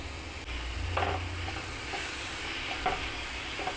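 Diced vegetables sizzling in butter in a nonstick frying pan while a wooden spatula stirs them, with two louder scrapes, about a second in and about three seconds in.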